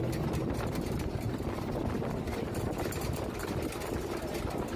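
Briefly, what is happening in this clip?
Tour bus engine running and road noise heard from the upper deck of the moving bus.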